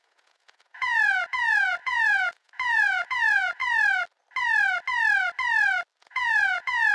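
Emergency broadcast alert attention tone for an Amber Alert: sets of three short falling tones, repeated four times at even spacing, starting about a second in.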